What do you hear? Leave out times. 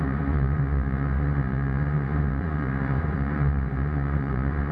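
ICP Bingo ultralight's engine and propeller running steadily in flight, a constant drone heard from inside the cockpit.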